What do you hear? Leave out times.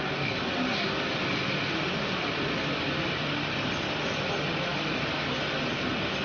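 Belt-driven wood lathe running while a hand-held gouge cuts into the spinning timber blank: a steady, unbroken scraping hiss of wood being turned, with a low machine hum beneath.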